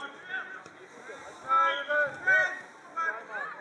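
Children's voices shouting and calling out on a football pitch: several short, high-pitched calls, loudest around the middle, over open-air background noise.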